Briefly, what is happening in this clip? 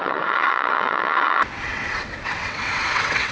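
HPI WR8 Flux brushless electric 1/8-scale RC rally car driving over paving stones, heard from a camera on the car: drivetrain whine and tyre rumble over the stone joints, rising and falling with the throttle.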